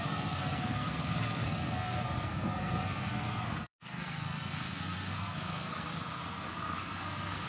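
Motorcycle and road traffic engines running steadily. About four seconds in, the sound drops out briefly at an edit, then similar steady traffic noise resumes.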